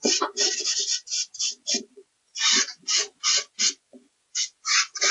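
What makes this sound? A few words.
charcoal drawing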